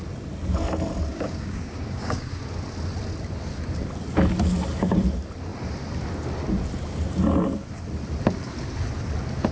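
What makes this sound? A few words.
wind and water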